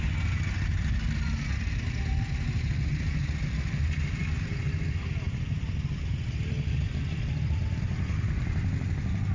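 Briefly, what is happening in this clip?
Several motorcycles, old vintage bikes among them, riding slowly past one after another with their engines running in a steady low rumble.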